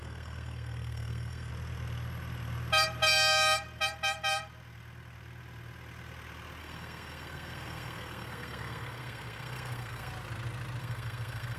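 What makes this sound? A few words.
tractor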